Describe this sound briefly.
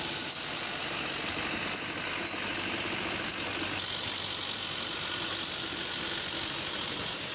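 Mahindra Yuvo 415 DI tractor's diesel engine running steadily.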